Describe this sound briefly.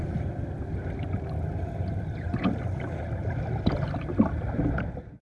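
Underwater noise.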